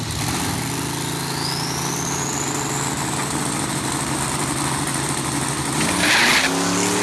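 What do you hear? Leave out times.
Twin-turbo V8 Pontiac GTO held on the line, with a high whine rising as the turbos spool.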